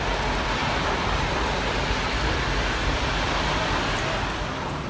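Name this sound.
traffic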